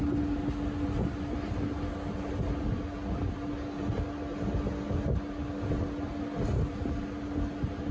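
Steady machine hum: one constant tone over a low rumble, with a few short knocks, the clearest about four and a half seconds in.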